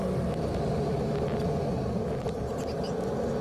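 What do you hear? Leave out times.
Steady road and engine noise of a car driving at low speed, heard from inside the cabin.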